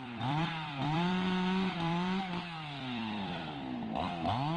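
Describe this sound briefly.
Husqvarna 288XP two-stroke chainsaw cutting rubberwood logs. The engine revs high.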